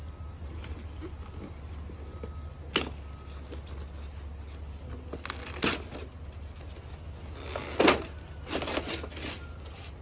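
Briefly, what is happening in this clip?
Cardboard toy box being handled and pulled open.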